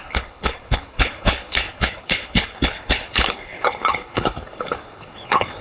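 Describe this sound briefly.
A wooden baton knocking on the spine of a Mora knife to split thin kindling sticks against a rock.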